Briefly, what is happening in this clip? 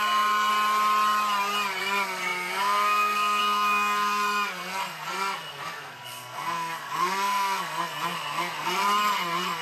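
Backpack leaf blower engine running under throttle, its pitch rising and falling over and over as it is revved up and eased back while blowing debris.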